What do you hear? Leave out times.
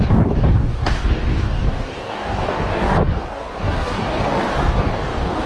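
Wind buffeting the microphone over shallow seawater sloshing and lapping.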